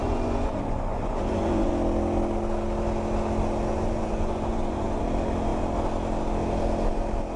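Motorcycle engine running steadily while riding, with a constant wind rumble on the microphone; its note wavers about a half to one and a half seconds in, then holds steady.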